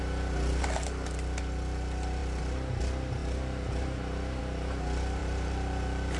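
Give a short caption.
Small gas engine of a Split-fire 2265 log splitter running steadily, its pitch wavering at times as it takes the load of splitting.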